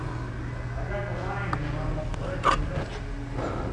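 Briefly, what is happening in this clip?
A square steel tube and hand tools being handled on a wooden workbench.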